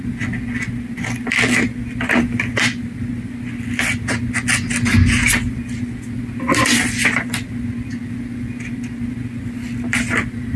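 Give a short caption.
Scissors snipping through paper.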